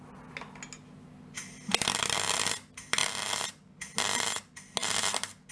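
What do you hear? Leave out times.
MIG welder crackling in short bursts as a repair panel is welded onto a car's steel sill.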